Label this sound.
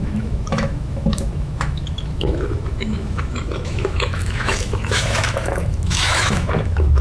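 chewing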